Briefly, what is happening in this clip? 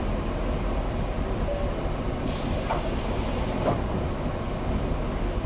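Inside a city bus: a steady low rumble of engine and road noise.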